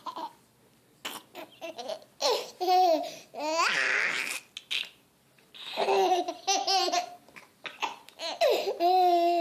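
Toddler laughing hard in a string of high-pitched bursts with short pauses between them, as an adult tickles his cheek.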